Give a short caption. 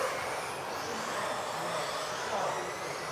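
Several electric RC off-road cars racing together, their motors whining and rising and falling in pitch as they accelerate and brake.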